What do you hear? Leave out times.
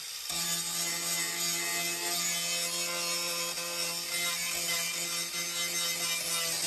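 Corded angle grinder with an abrasive disc running at a steady high whine, grinding the paint off a dented car rear quarter panel down to bare metal, with a harsh scraping hiss.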